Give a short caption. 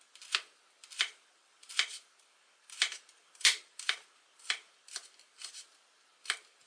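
Kitchen knife thinly slicing garlic cloves on a wooden cutting board.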